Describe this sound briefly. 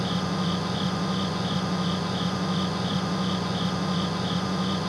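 Night insects chirping in a fast, even rhythm over a constant low hum.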